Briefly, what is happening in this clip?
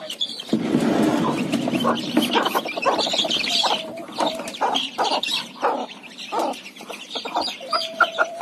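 Chickens clucking, a rooster and hens making many short scattered calls as they feed.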